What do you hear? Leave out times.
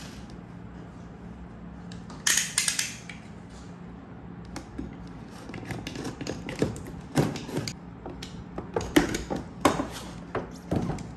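Hands handling plastic toy parts and packaging: irregular clicks, knocks and short bursts of rustling.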